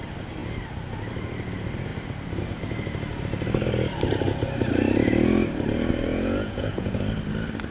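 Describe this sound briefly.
Trials motorcycle engine idling and revving in short throttle bursts.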